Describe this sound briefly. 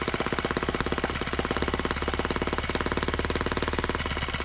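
Miniature single-cylinder model engine running on alcohol fuel, firing in a rapid, steady chatter.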